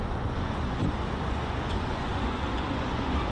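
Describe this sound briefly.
Steady road-traffic and vehicle engine noise with a low rumble, broken by a few faint clicks.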